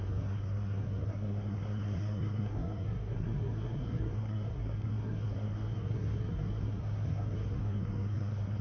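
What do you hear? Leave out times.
Honda ST1300 Pan European's V4 engine running at a steady road cruise, mixed with wind and road noise on the bike-mounted camera.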